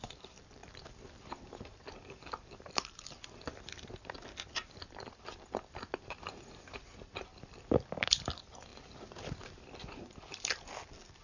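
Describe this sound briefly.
Close-miked mouth sounds of someone eating potato wedges: irregular crunches and clicks of biting and chewing.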